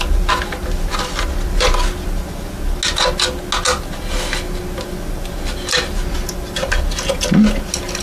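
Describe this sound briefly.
Small plastic clicks and taps from handling and fitting the parts of an N gauge model turntable motor kit, irregular and scattered.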